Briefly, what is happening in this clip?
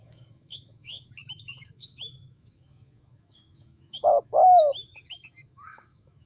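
A decoy spotted dove cooing.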